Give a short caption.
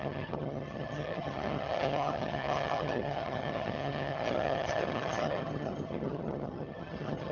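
Airbus A300 B2's turbofan engines running at taxi power: a steady rush of jet noise with a high, even engine whine over it.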